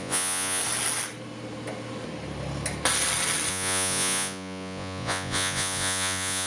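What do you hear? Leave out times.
Arc welding on a steel square-tube fence frame.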